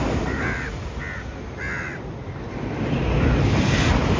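Three short, harsh bird calls, like crow caws, over a steady low rumble that grows louder in the second half.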